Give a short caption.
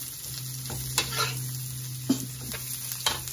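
Vegetables stir-frying in a wok over a wood fire: steady sizzling, with a metal utensil repeatedly scraping and clinking against the wok.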